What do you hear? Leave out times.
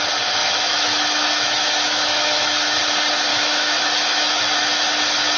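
Both spindles of a double-spindle CNC router running at once, their V-bits engraving into a board: a loud, steady whine and hiss of spinning spindles and cutting bits.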